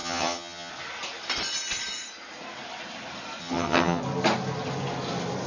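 Stainless steel bowls and utensils clinking and knocking against each other in a kitchen sink as they are washed by hand. Near the end a tap runs steadily over them and stops abruptly.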